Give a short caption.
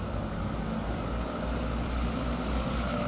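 Road vehicles driving past in a convoy, engines running steadily.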